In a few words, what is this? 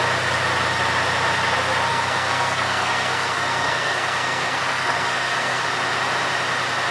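motorcycle engine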